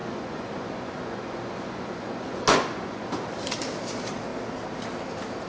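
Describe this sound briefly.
Steady noise of a processing hall, ventilation and machinery.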